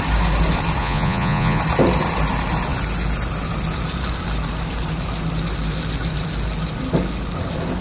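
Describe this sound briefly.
Fidget spinner spinning freely on its centre bearing, giving a faint, even high-pitched whir that slowly dies away as it runs down.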